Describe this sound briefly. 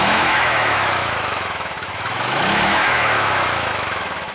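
Royal Enfield Classic 350 BS6 fuel-injected single-cylinder engine idling through its stock chrome silencer.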